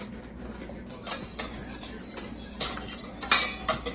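Kitchen utensils clinking and knocking against dishes in irregular strikes, starting about a second in and growing louder toward the end.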